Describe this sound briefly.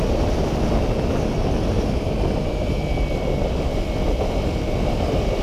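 Steady rush of wind over the camera microphone on a moving Yamaha R3 sport bike at road speed, with the bike's 321 cc parallel-twin engine running underneath as a low drone.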